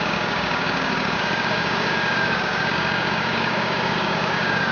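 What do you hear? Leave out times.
The 26 hp engine of a Wood-Mizer LT40 Hydraulic sawmill running steadily at idle.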